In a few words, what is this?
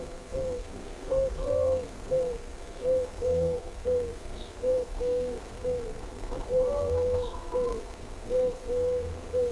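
bird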